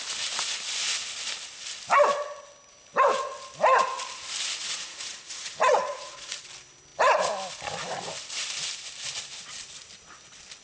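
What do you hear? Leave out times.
Entlebucher mountain dogs barking in play.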